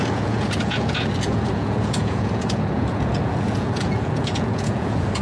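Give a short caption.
Steady low mechanical drone with a faint hum running through it, broken by scattered short clicks and taps.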